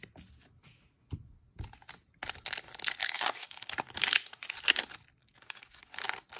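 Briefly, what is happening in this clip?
Magic: The Gathering booster pack's foil wrapper being torn open and crinkled by hand.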